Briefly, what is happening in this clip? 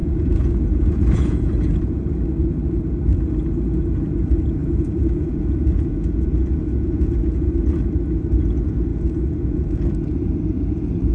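Steady low rumble inside a Boeing 737-800 cabin as it taxis, from its CFM56-7B turbofan engines at taxi power and the airframe rolling on the taxiway.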